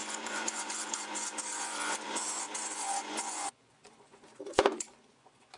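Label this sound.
wood lathe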